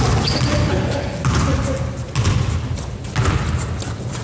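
Basketball being dribbled on a gym's wooden floor, a few sharp bounces about a second apart, with a short sneaker squeak about half a second in and faint voices of players.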